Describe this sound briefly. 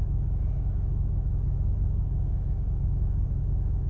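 2006 Toyota Matrix's four-cylinder engine idling steadily, a low even rumble heard from inside the cabin.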